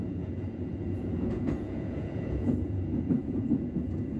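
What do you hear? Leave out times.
Commuter train running along the track: a steady low rumble of wheels rolling on rail, with scattered clicks and knocks from the wheels over the rail joints.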